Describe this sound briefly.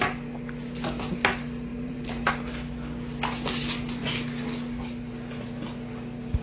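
A kitchen appliance hums steadily and evenly throughout. Scattered short knocks and rustles come from the camera being handled and moved about.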